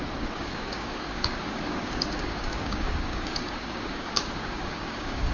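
Computer keyboard being typed on: light key clicks at irregular spacing as a command line is entered, over a steady low background hum.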